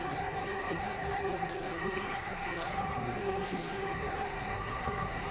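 Chikuho Electric Railroad 3000 series car running on the line, heard from inside the cab: a steady whine from the drive that edges slightly upward in pitch over a rumble of wheels on rail.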